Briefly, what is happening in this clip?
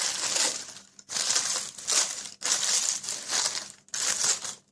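Crumpled parchment paper crinkling as hands press and smooth it into a round cake tin, in a run of rustling bursts with short pauses between them.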